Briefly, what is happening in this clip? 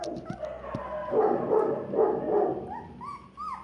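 Doberman puppies yipping and barking in play: many short calls that bend up and down in pitch, coming in clusters throughout.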